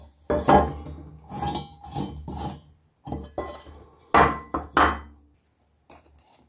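Loose metal parts of an antique caviar dish being handled: the bowl and its engraved rim clinking and scraping against each other, with two louder knocks about two-thirds of the way in.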